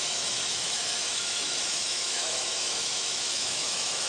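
Loud, steady hiss with a faint steady whine underneath, from a running cassette single facer (corrugated-board machine).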